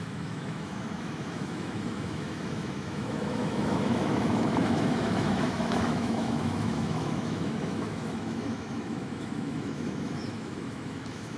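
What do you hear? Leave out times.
A motor vehicle passing.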